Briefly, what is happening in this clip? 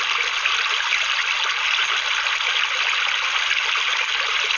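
Steady, unbroken rush of flowing water, like a stream.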